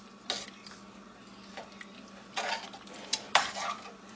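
A plastic spoon stirring stew in a stainless steel pot, knocking and scraping against the pot's side a few times, loudest about three and a half seconds in, over a steady low hum.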